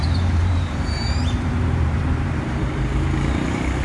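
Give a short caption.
Street traffic.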